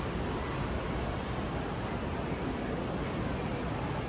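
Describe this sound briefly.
Water rushing steadily out of a tube water slide and churning in its splash-down runout pool, a constant loud wash.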